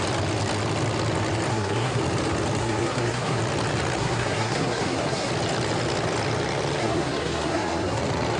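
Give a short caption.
Engines of several demolition derby cars running, a loud, steady engine noise as the cars idle and pull slowly past one after another.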